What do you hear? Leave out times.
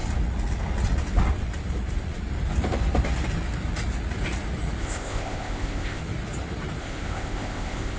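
Steady low road rumble of a moving ambulance, heard from the patient compartment, with occasional short knocks and rattles.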